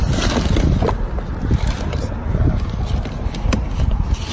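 Plastic infant car seat carrier being handled, its handle moved: a few clicks and knocks in the first second, then one sharper click a little before the end, over a low rumble.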